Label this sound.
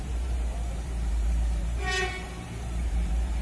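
track machine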